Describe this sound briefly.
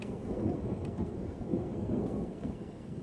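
Gusty wind buffeting the microphone: a low rumbling rush that swells and eases in uneven gusts.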